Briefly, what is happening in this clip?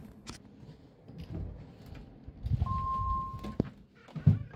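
A door being handled with knocks and thumps.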